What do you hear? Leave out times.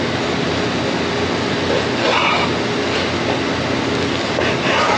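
A large kitchen knife crunching through the crisp flour-and-cornstarch crust of fried pork chops on a wooden cutting board.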